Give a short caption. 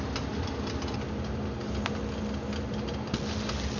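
Slices of buttered bread sizzling on a flat-top griddle over a steady low mechanical hum.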